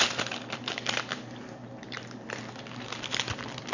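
Crisp crackling while eating a Beyond Cereal protein bar: the bar's plastic wrapper crinkles in the hand and the bite is chewed, in irregular bursts of small crackles.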